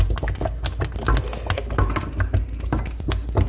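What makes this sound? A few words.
spoon stirring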